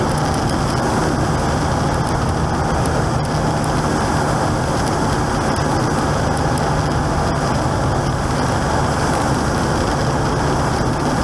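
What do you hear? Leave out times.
Engine and propeller drone of a Velocity light aircraft heard inside its cockpit on final approach.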